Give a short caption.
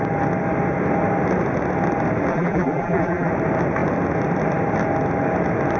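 Cabin noise inside a Boeing 777-300ER with its GE90 turbofans running as it rolls on the ground: a steady rush of noise with a faint steady whine.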